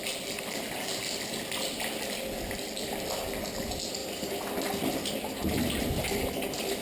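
Footsteps and gear rustle of a person walking over a wet, puddled, debris-strewn concrete floor, with scattered small clicks and splashes. There is one louder thump a little after five seconds in.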